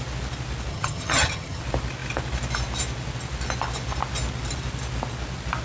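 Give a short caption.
Oil pastel stroked across paper.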